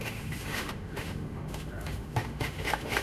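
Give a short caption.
A utensil beating thick cornbread batter in a bowl.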